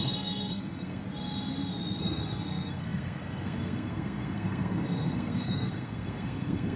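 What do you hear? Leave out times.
A bus running through traffic: a steady low engine and road rumble from inside the cabin.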